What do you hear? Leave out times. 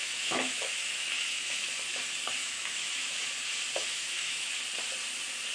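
Potatoes, jackfruit seeds and onions sizzling steadily in hot oil in a frying pan, with a wooden spoon stirring and knocking against the pan now and then.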